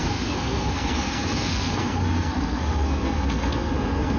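Steady low rumble with a hiss above it, the background noise of a busy street food stall, with a couple of faint clicks about three and a half seconds in.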